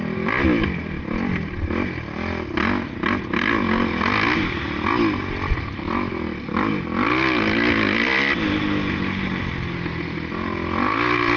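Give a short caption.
Motocross dirt bike engine heard from on board at race pace, its pitch rising and falling over and over as the rider opens and closes the throttle and shifts through the gears, with sharp knocks and clatter from the bike over the rough track.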